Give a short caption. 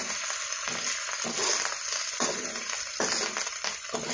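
Red curry paste sizzling as it is stir-fried in hot oil in a wok, with a metal spatula scraping and clicking against the pan.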